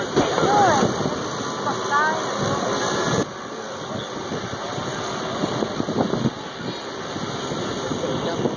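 Indistinct chatter of onlookers over a steady wash of wind and sea noise. The background drops abruptly about three and a half seconds in.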